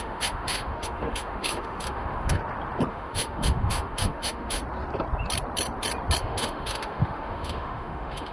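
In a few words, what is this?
ratchet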